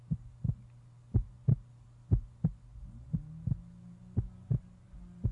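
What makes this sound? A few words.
heartbeat sound effect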